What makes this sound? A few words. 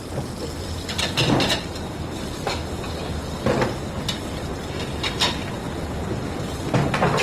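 clicks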